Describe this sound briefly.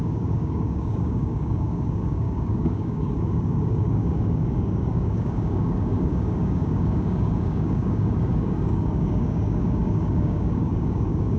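Steady cabin roar of a Boeing 737-800 on approach, heard from a window seat over the wing.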